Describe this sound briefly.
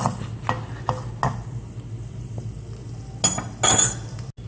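A steel spoon stirring mustard seeds and dried red chillies in a little oil in a nonstick kadai, with a few light scrapes and taps.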